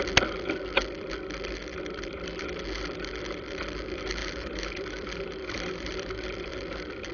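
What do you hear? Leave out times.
Busy road traffic: motor scooter and car engines running steadily close by.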